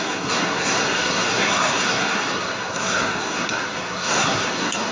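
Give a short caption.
Background hubbub of a busy mall food court: a steady mix of distant voices and clatter.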